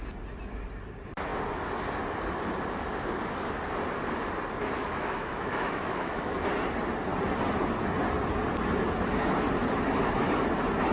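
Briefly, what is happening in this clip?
Metro train running: a low rumble.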